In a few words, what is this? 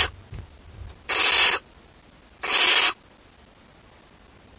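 barn owl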